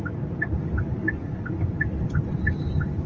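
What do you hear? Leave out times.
Road and engine rumble inside a moving car's cabin.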